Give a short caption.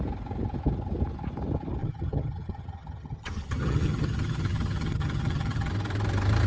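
1999 Mitsubishi Canter dump truck's 4D33 four-cylinder diesel engine idling.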